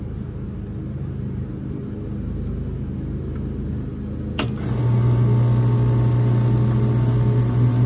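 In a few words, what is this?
espresso machine pump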